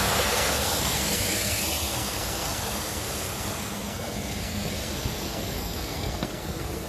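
Sewage-ditch water rushing through a grate clogged with wipes and rags into a culvert, easing off after a couple of seconds, over a steady low rumble. A sharp click near the end.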